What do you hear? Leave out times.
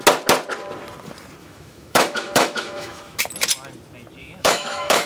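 Handgun fired in rapid strings of shots.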